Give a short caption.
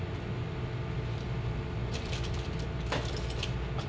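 A steady low hum.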